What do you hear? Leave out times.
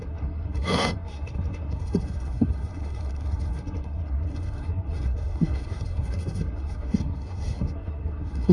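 Hands rubbing and handling a wok on a wooden workbench.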